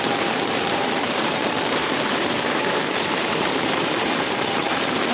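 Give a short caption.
Torrential monsoon rain pouring steadily onto a waterlogged street and rooftops: a dense, even hiss.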